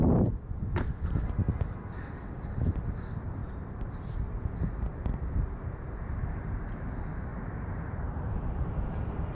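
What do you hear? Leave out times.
Steady low rumble of wind on the microphone mixed with the noise of city traffic far below a high rooftop.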